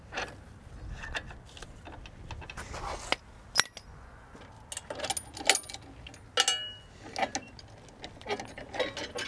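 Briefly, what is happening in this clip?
Irregular metal clanks and clinks of steel three-point hitch lift arms and their pins being handled and pulled off a compact tractor's hitch.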